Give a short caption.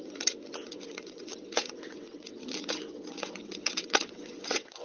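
Hands handling a plastic intake manifold under the hood: scattered light clicks, knocks and rustles of plastic parts.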